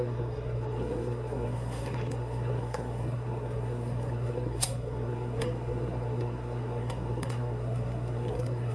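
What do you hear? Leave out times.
A kitchen appliance running with a steady low electrical hum, with a few scattered clinks and knocks of kitchenware on top, a couple of louder ones late on.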